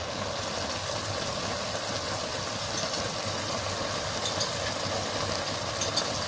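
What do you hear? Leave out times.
Okra cooking in a pot on the stove: a steady low sizzle and hiss under a faint hum.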